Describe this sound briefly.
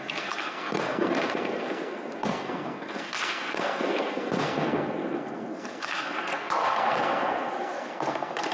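Hockey pucks shot one after another with a stick.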